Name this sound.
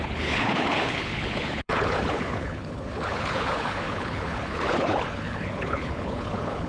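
waves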